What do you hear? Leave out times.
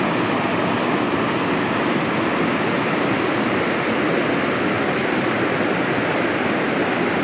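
Mountain creek water rushing over rocks in a shallow riffle, a steady wash of noise.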